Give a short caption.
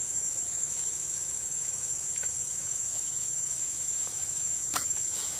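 Steady high-pitched drone of insects calling.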